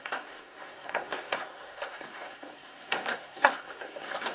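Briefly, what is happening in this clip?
Footsteps on steep wooden stairs.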